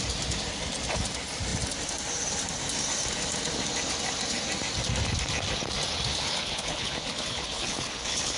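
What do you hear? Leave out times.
Garden-scale model diesel locomotive with two coaches running along its outdoor track: the steady rolling of small wheels on the rails, with a few scattered clicks and knocks.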